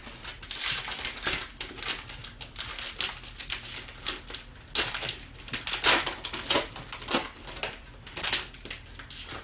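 A foil trading-card pack being crinkled and torn open by hand: a rapid run of sharp crackles and rustles.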